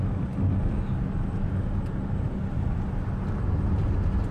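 Steady low rumble of engine and road noise inside the cab of a small flatbed truck driving along a road.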